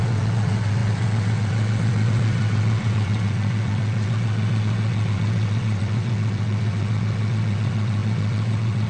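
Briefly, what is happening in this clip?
Bugatti Veyron 16.4 Pur Sang's quad-turbocharged 8.0-litre W16 idling with a steady, deep note.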